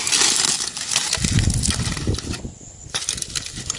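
Aluminium foil crinkling, crackling and tearing as a knife blade cuts open a foil-wrapped fire-roasted crab, busiest in the first two and a half seconds, then sparser. A dull thump about one and a half seconds in.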